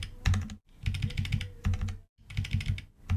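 Typing on a computer keyboard: quick runs of keystrokes broken by two short pauses.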